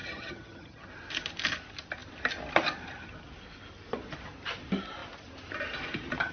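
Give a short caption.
Metal tongs scraping and clicking against an air fryer basket in scattered short strokes, prying loose chicken that is stuck to the basket.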